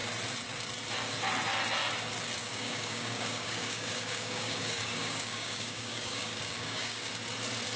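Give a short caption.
Welding arc crackling and hissing steadily as a bead is run around a pipe-to-flange joint.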